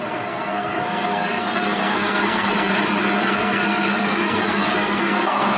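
Electric kitchen mixer motor running steadily, its hum growing louder about half a second in, with one short click near the end.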